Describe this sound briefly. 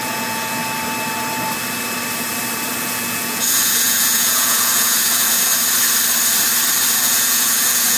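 Handheld plasma cutter cutting sheet metal.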